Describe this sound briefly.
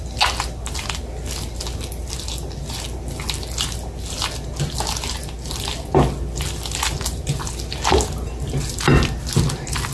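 Wooden spoon stirring a thick mix of cooked ground turkey and cream cheese in a glass bowl: faint soft squishing and scraping, with a few sharper taps of the spoon against the glass.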